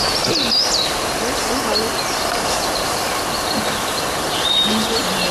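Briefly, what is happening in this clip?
Small birds chirping and twittering over steady background noise.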